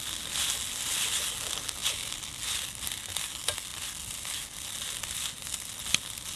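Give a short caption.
Noodles and bean sprouts sizzling in a hot wok over a campfire, stirred and tossed with tongs, with small scrapes and ticks against the pan.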